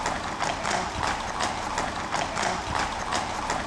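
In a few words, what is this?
horse hooves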